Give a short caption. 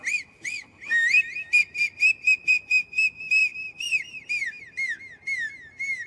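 A dog head-tilt sound clip played from a tablet speaker: high-pitched whistles, chirps and warbling trills. It starts sparse.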